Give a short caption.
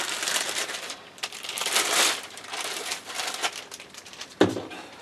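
Clear plastic bag crinkling and rustling as an aluminium light stand is pulled out of it.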